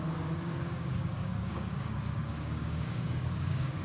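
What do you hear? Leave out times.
Several Fun Cup race cars (Beetle-bodied racers) passing through a corner, their engines overlapping. The engine notes rise and fall in pitch as the cars brake and accelerate.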